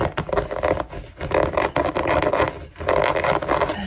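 Fingernails scratching and rubbing a tufted rug's pile and backing, with the rug's fabric rustling as it is lifted and folded over; quick, irregular strokes with a few louder flurries.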